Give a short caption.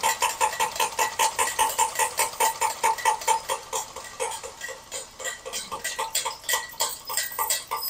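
Weeden No. 670 electric toy steam engine running, with a fast, even ticking chuff from the engine and its belt-driven toy accessories turning.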